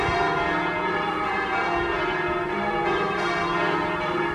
Carlisle Cathedral, Abbey St, Carlisle, UK - Bells of Carlisle Cathedral
Bells of Carlisle Cathedral, wind in nearby trees, some slight wind distortion on the microphone, people passing and chatting. Recorded with members of Prism Arts.
Cumbria, England, United Kingdom, 27 June 2022, 11:40